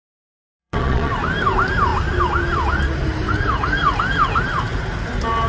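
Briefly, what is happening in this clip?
Emergency vehicle siren on a fast yelp, in two runs of rapid up-and-down sweeps.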